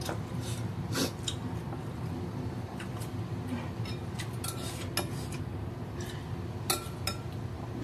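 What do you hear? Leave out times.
A metal spoon clinks against ceramic bowls and plates, with scattered light clicks of tableware over a steady low hum.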